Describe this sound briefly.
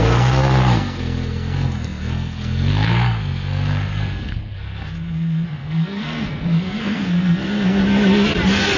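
Side-by-side UTV engines running hard over loose dirt and gravel, revving up and down so the pitch rises and falls.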